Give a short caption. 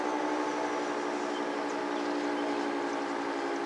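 Federal Signal 3T22 three-phase rotating two-tone outdoor warning siren winding down after its attack signal: a chord of siren tones sinking slowly in pitch and fading.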